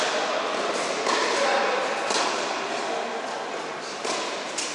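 Tennis ball struck by rackets in an echoing indoor hall: a serve hit near the start, then several more sharp hits about a second apart as the rally goes on, over a murmur of voices.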